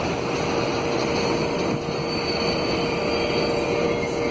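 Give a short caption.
Freight train of covered hopper cars rolling slowly past on the track: a steady rumble of wheels on rail, with a constant tone running underneath.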